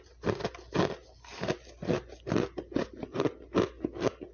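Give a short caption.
Close-miked crunching of crushed, refrozen ice being bitten and chewed.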